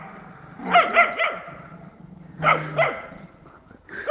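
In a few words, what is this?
dog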